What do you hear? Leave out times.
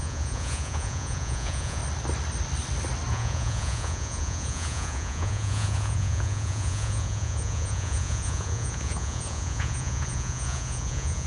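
Insects chirping outdoors.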